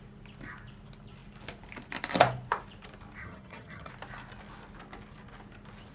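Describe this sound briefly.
Rigid clear plastic clamshell blister pack being handled and pried open: scattered crackling and clicks.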